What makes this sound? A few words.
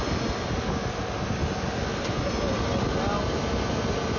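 machinery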